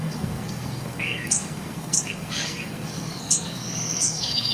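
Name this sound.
birds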